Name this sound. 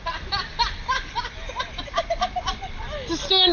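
ambience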